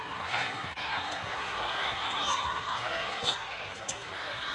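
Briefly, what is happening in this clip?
Busy indoor volleyball hall: many overlapping voices of players and spectators calling and chattering, with sharp slaps of a volleyball being hit and bouncing off the court several times.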